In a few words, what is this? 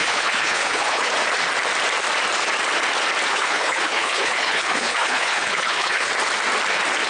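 applause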